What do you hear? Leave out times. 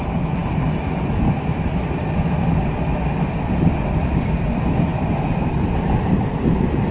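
Passenger train running at speed, heard from inside a carriage with the window open: a steady rumble of wheels on the rails.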